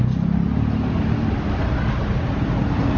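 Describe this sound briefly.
Street traffic: a steady, loud engine rumble from nearby road vehicles.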